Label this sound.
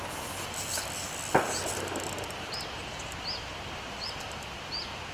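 bird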